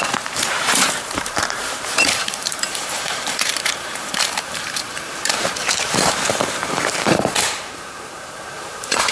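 Hatchet splitting firewood: several sharp chops at irregular intervals, with wood cracking and splintering, the loudest strike about one and a half seconds in.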